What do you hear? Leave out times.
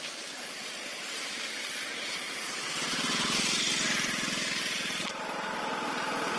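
Outdoor ambience: a steady background hiss.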